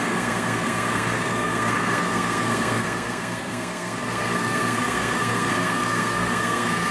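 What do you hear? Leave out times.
Refrigeration rack compressors running in a supermarket motor room.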